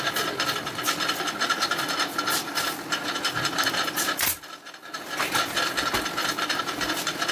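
Hands rubbing and tucking upholstery fabric over a sofa frame, over a steady mechanical hum, with one sharp click about halfway through.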